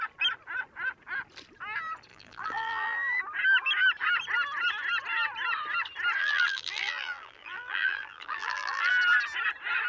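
A flock of birds calling: first a quick run of short separate calls, then from about three seconds in many loud honking and squawking calls overlapping in a dense chorus.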